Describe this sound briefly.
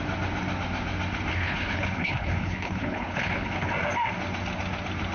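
Tracked hydraulic excavator's diesel engine running steadily under digging load.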